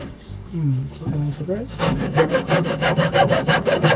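Hacksaw cutting through a wooden batten. It starts about halfway through in quick, even rasping strokes, several a second.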